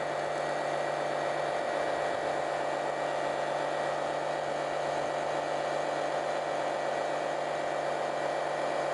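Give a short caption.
Small electric motors of RC model fire trucks running with a steady, unchanging whine.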